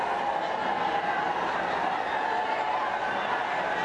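A large crowd's voices: a steady, dense din of many people talking and calling out at once.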